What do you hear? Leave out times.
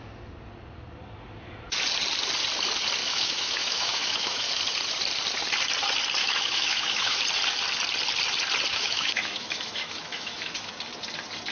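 Fish pan-frying in olive oil, sizzling steadily.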